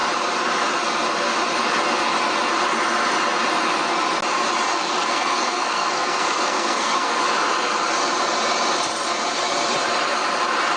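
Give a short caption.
Hose-fed gas torch burning with a steady rushing hiss while its flame heats a metal strip clamped in a vice.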